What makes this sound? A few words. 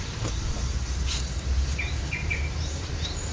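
bird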